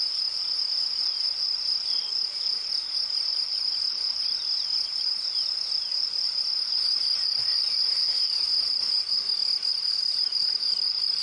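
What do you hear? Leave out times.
Meadow insects singing in a continuous, high-pitched chorus with no breaks.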